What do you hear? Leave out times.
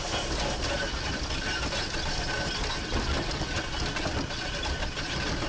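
Engine of a vehicle towing a sled on a rope, running steadily under load.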